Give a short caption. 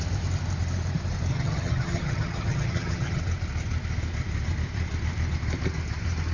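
Classic car engine idling with a steady, deep low rumble.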